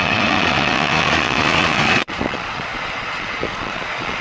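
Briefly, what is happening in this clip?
Boeing 737's jet engines at takeoff thrust, growing steadily louder as the airliner rolls down the runway and lifts off.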